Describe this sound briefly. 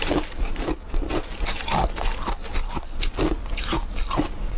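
Freezer frost crunching as it is bitten and chewed, with fingers picking and crumbling pieces from the frost heap: a dense, irregular run of crisp crunches.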